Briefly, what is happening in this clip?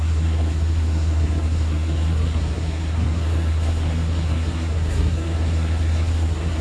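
A steady low mechanical hum with a light hiss, unchanging throughout.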